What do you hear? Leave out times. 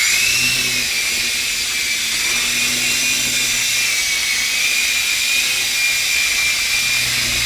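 Blade mCX micro coaxial RC helicopter flying, a steady high whine from its small electric motors and rotors that wavers in pitch as the throttle changes.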